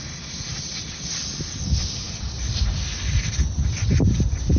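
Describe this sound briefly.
Air hissing out of a Land Rover's tyre valve as the tyre is let down.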